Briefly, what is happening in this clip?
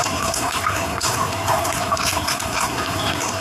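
Close-miked eating of sea snails: irregular wet clicks, smacks and chewing as the meat is pulled from the shells with the fingers and eaten.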